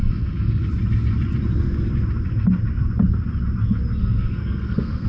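Steady low rumble with a faint, steady high whine over it, and two short knocks about half a second apart near the middle.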